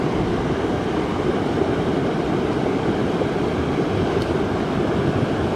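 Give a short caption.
Steady rush of flowing river water close to the microphone.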